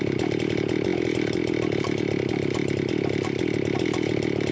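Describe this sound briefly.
Gasoline chainsaw at full throttle.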